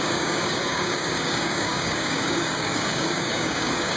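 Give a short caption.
Heavy monsoon rain falling steadily, an even hiss of rain and running water.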